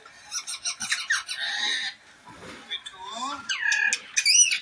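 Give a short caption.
Rose-ringed (Indian ringneck) parakeet chattering: a run of quick chirps.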